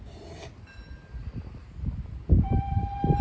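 Steam whistle of the RH&DR 4-8-2 locomotive Hercules as it approaches. A faint whistle sounds about a second in, then one long, steady whistle starts past halfway and holds to the end, over a low rumble.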